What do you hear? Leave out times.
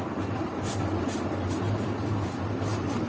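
Felt-tip marker rubbing on paper as a picture is coloured in, faint short scratches over a steady low rumble and hum.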